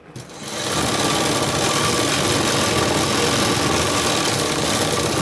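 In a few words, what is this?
sewing machine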